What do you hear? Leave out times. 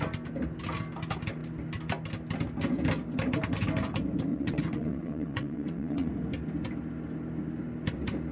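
Popcorn kernels on a whole cob bursting one after another in a running microwave oven, a rapid irregular crackle of sharp pops over the oven's steady hum.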